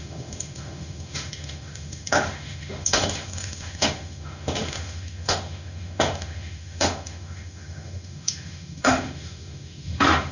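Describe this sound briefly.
Wooden spatula stirring and knocking against a metal kadai while dried red chillies and bay leaf fry in a little oil: irregular single knocks and scrapes.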